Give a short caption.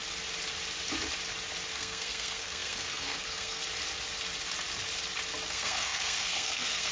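Mixed vegetables, cauliflower, potatoes and beans, sizzling in oil in a kadai while being stirred with a wooden spatula.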